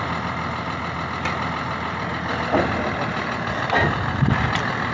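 Truck-mounted borewell drilling rig's engine running steadily, with a sharp knock about four seconds in and a few lighter clicks around it.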